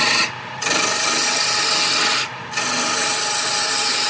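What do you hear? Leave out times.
A turning tool cutting into a spinning wooden cylinder on a wood lathe, a continuous scraping and shaving sound with the lathe's motor humming underneath.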